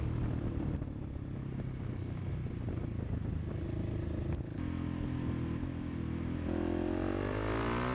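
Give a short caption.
Motorcycle engine heard from on board while riding.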